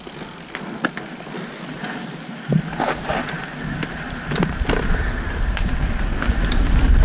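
Mountain bike rolling along a dirt trail: scattered clicks and knocks from the bike over the ground, with a low rumble coming in about two and a half seconds in and growing louder toward the end.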